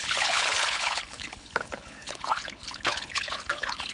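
Water poured from a plastic bowl splashing over a raw pig's head in a steel basin, stopping about a second in; then the water sloshes and splashes in small bursts as hands rub and wash the head.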